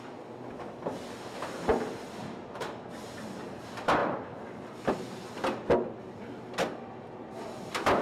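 Fish processing line machinery running with a steady hum, punctuated by irregular sharp clacks and knocks from the conveyors and their chutes and trays, about one a second.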